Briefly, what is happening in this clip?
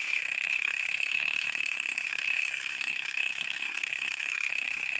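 Homemade Newman motor running: its magnet rotor spins while a wire contact on the shaft makes and breaks the coil circuit, giving a steady high buzz.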